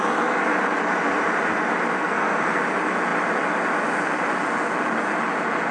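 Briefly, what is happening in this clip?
Pressurized steam rushing from a small stainless boiler into the mash, a steady loud hiss that raises the mash temperature.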